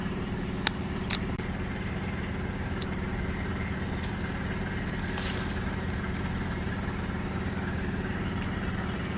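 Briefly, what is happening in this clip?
A steady, unchanging low hum with an engine-like drone, and a few faint clicks scattered through it.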